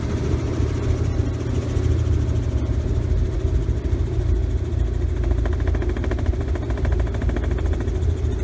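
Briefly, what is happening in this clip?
A John Deere 4040 tractor and round baler running with a steady hum.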